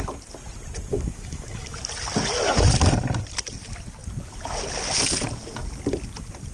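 Kayak moving through choppy sea water, waves slapping and splashing against the hull, with wind gusting on the microphone. The loudest surge comes a little over two and a half seconds in, another about two seconds later.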